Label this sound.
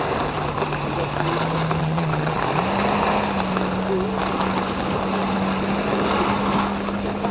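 jet ski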